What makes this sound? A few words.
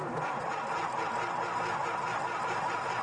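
engine starter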